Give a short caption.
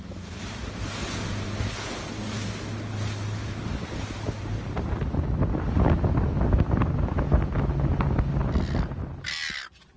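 Yamaha outboard motor running with the boat under way, over heavy wind on the microphone and water rushing past the hull.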